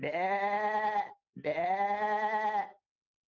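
A man imitating a goat's bleat with his voice: two long, wavering bleats with a short break between them.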